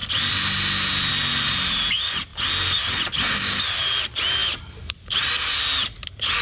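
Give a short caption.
Cordless brushless drill running in high gear with a 1/4-inch bit, boring a hole through the car's body metal. Its high whine sags in pitch as the bit bites and it runs in several bursts with short stops.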